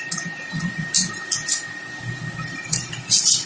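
Scattered light clicks and taps of spark plugs being set down and shifted by hand on a tabletop, a few sharper knocks near the end.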